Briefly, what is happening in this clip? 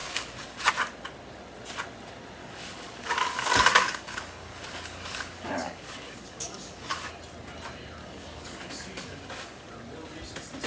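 Dry angel hair pasta being handled and broken by hand: scattered crackles and snaps.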